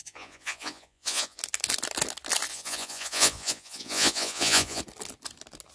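A hockey card pack's wrapper being torn open and crinkled by hand, a dense run of crackling that swells loudest in the middle.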